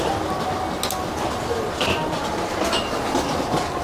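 Inside an AREX airport-railway carriage: the train's steady running rumble, with a single knock about two seconds in.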